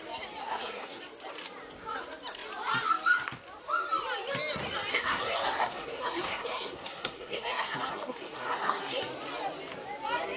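Young boys calling and shouting to each other while playing football, several voices overlapping throughout.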